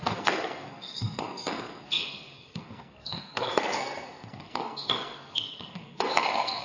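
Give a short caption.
Squash rally.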